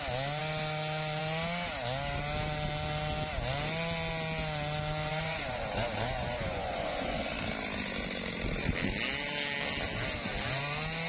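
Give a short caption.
Two-stroke chainsaw cutting logs of a felled teak tree.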